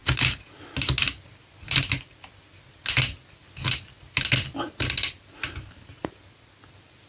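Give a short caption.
Sewing machine's stitch-program mechanism being set by hand: a dozen or so irregular mechanical clicks, some in quick pairs, as the control and the program levers move.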